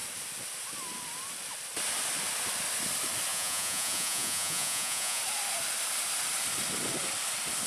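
Small waterfall splashing into a pool: a steady rushing hiss that jumps louder about two seconds in and eases back near the end.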